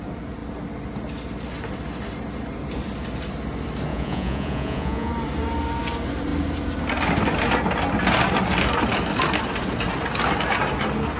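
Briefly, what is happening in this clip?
Hyundai excavator demolishing a clay-tile-roofed house: its diesel engine runs steadily under load while the bucket crushes and breaks roof tiles, timber and masonry.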